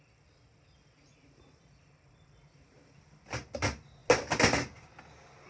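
Short bursts of handling noise as things are picked up and moved beside the stove: two quick ones, then a longer cluster, around the middle.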